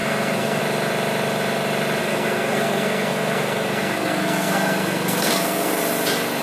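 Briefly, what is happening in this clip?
Automatic screen printing press running: a steady machine hum, with several short hisses of compressed air from its pneumatic valves as it cycles and indexes.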